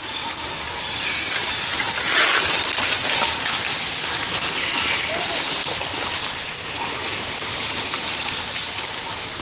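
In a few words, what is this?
forest ambience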